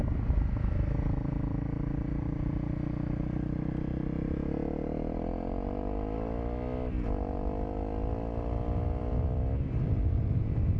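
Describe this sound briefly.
Honda CRF250L's single-cylinder four-stroke engine under hard acceleration.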